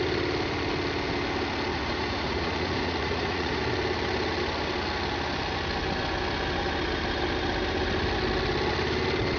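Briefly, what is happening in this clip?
Triumph Thunderbird motorcycle engine running on a steady ride, with wind noise over the camera microphone and scattered short knocks.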